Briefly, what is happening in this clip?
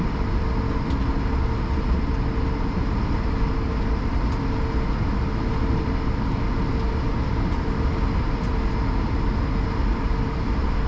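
Steady cabin noise of an Airbus A220 taxiing, heard from inside the cabin: the Pratt & Whitney PW1500G geared turbofans running at low power, a low rumble with a steady hum over it.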